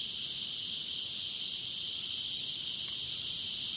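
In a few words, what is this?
insects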